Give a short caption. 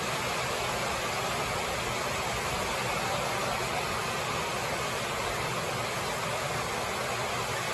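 Heavy rain on a metal barn roof, a loud, steady, even hiss with no let-up, from hurricane rain.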